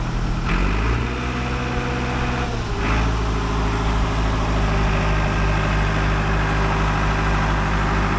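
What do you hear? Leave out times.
International 100E crawler loader's diesel engine running under the operator's throttle.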